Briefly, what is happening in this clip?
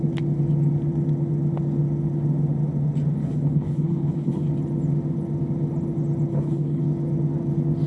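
Airbus A320 jet engines heard from inside the cabin, idling with a steady hum.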